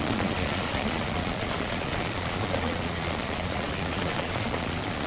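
Steady rain falling on open umbrellas, an even hiss with no distinct drops standing out.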